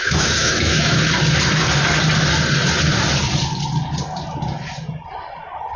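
Kitchen tap turned on and water running into the sink while hands are washed under it. The flow is strong for about three and a half seconds, then dies away over the next two.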